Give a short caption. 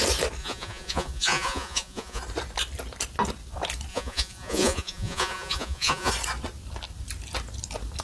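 Close-miked eating of spicy ramen noodles and broth: chewing and slurping.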